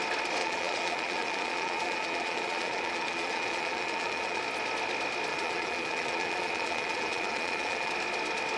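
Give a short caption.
8 mm movie projector running steadily: a fast, even mechanical clatter with a constant whine.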